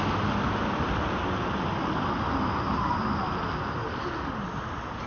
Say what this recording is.
Sound effects > Vehicles
Tram arrival and departure sequences including door chimes and wheel squeal. Wet city acoustics with light rain and passing cars. Recorded at Sammonaukio (19:00-20:00) using iPhone 15 Pro onboard mics. No post-processing applied.